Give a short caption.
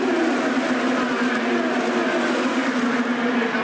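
A pack of IndyCar race cars with twin-turbo V6 engines running flat out past the grandstand.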